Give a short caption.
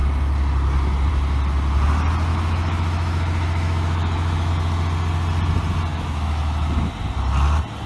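John Deere farm tractor engine running with a deep, steady drone while the tractor is driven about.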